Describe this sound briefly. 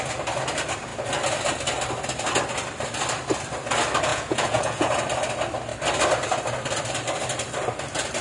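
Pigeons cooing in the background over steady room noise.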